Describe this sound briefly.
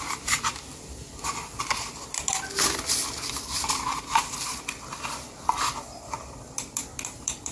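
Plastic packaging crinkling and rustling while a mouse cable is handled.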